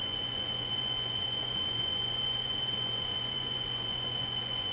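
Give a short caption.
Steady high-pitched electrical whine in the Cessna 172's cockpit audio feed, over a faint low drone.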